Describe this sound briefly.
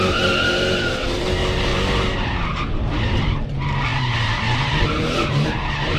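Nissan S14 drift car heard from inside the cabin, its engine revving up and falling back again and again while the tyres squeal and skid through the drifts.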